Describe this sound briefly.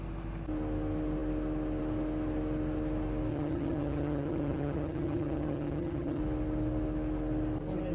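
Engine of a truck-mounted recovery crane running at a steady raised speed to power the crane as it lifts a wrecked car.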